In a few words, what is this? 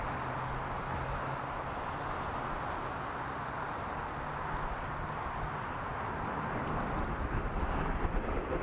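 jet airliner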